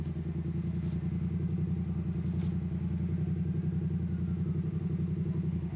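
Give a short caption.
A heavy diesel engine running steadily.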